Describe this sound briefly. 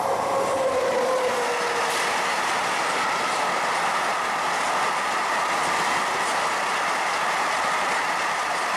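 A freight train of empty intermodal flat wagons passing at speed: a steady rolling rumble with wheel clatter over the rail joints.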